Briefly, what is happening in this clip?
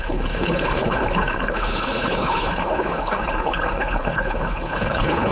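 Scuba diver breathing through a regulator underwater.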